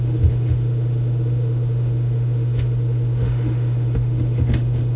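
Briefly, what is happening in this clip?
A steady low hum with a scattering of faint, irregular clicks and taps as a plastic trimming tool is worked in the coil cores of a CB radio's circuit board.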